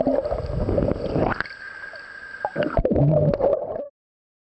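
Muffled underwater water noise heard through a submerged camera: gurgling and bubbling with several sudden knocks and a held high tone for about a second near the middle. It cuts off abruptly shortly before the end.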